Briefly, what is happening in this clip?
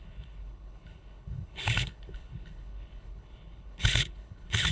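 Airsoft rifle firing five short bursts.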